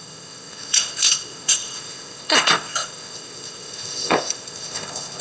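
A spoon clinking and tapping against a rice bowl as sauce is spooned over the food: a sharp clink about a second in, a couple of lighter taps just after, a quick cluster of taps near the middle, and one last knock shortly after four seconds.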